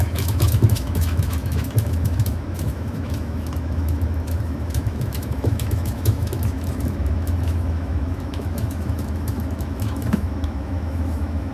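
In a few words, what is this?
dog claws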